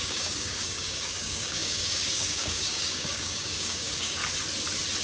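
Chicken frying in hot oil: a steady, faint sizzle, with a few soft clicks.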